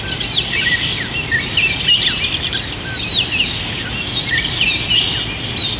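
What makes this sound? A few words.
birds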